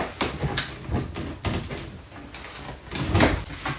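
Cardboard shipping box being unpacked by hand: flaps and paper packing rustling and crinkling, with several short knocks and scrapes as contents are pulled out.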